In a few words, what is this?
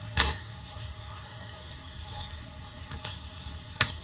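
ambience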